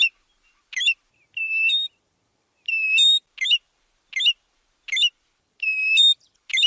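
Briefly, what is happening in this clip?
American golden plover calling.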